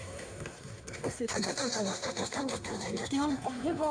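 Crunching and rustling on wood-chip ground starts about a second in, with an indistinct voice near the end.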